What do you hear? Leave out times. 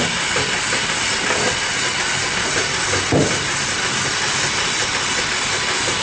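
Industrial sewing machine running steadily as it stitches through a stack of cotton buffing-wheel cloth, heard as a steady high hiss with a few faint knocks.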